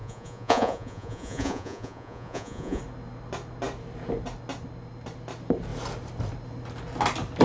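Small objects being handled on a workbench: scattered clicks and knocks, with two louder knocks about half a second in and near the end, over a steady low hum.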